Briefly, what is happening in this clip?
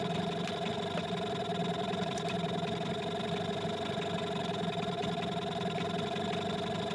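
Boat motor running steadily, a constant hum with no change in pitch or loudness.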